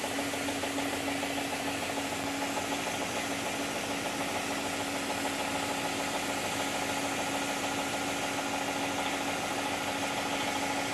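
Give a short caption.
Cummins N14 525 inline-six diesel cold-starting after several days at sub-freezing temperatures.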